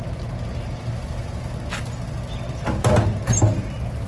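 Two sharp knocks, a loud one about three seconds in and a lighter one about half a second later, over a steady low hum.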